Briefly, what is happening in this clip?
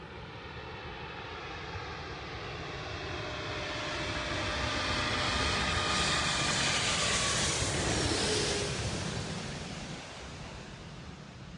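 Boeing 777-300 airliner on final approach.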